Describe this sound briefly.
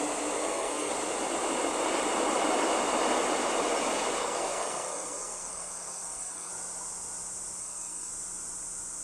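A passenger train running past on the track.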